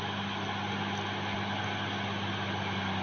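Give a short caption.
Caterpillar D6R XL bulldozer's diesel engine running hard, with a high whine above it.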